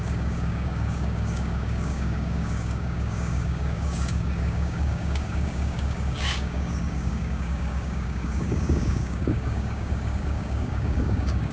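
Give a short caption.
Engine running steadily at one low speed, with a couple of short sharp clicks in the later part.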